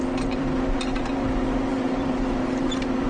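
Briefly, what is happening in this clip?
A space heater running with a steady hum, with a few light metallic clicks and clinks from parts being handled.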